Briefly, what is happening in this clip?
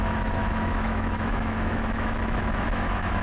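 A BMW E30 race car's straight-six engine, heard from inside the stripped cabin, running hard under racing load. Its pitch climbs and falls repeatedly with acceleration, shifts and braking, over steady road and wind noise.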